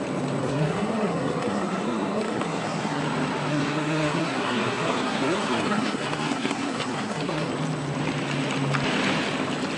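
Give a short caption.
Tyres of a Porsche Taycan spinning on the drums of a roller test stand at low speed.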